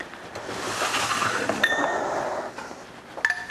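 Small glass bottle and jars clinking together on a tray as it is picked up and moved: two light ringing chinks, one about two seconds in and another near the end, over a soft rustle.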